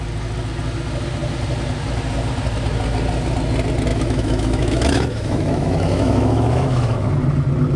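A first-generation Chevrolet Camaro Z/28's V8 running through its dual exhaust as the car rolls slowly by. About five seconds in there is a short sharp noise, then the revs climb briefly before settling back to a low, even running note.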